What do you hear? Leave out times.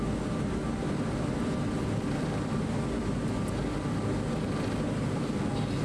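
Cabin noise inside a Boeing 777-300 taxiing on the ground: a steady low rumble from the engines at taxi power and the wheels rolling, with a few faint steady whining tones above it.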